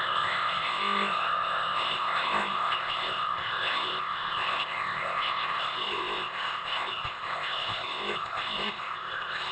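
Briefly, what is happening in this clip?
Dirt bike engines revving up and down, with several overlapping engine notes rising and falling.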